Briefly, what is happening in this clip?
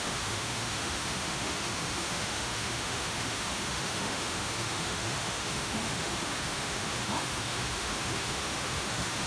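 Waterfall rushing steadily: the constant, even hiss of water pouring down a rock face.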